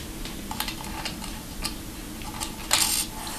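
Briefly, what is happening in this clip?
Small metal precision shims being picked up and set onto the bolts of a CNC plate assembly: a scatter of light, irregular clicks and taps.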